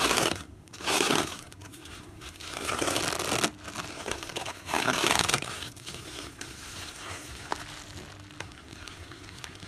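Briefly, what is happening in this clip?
A soapy natural car sponge squeezed and kneaded by hand: a soft, wet crackle of foam.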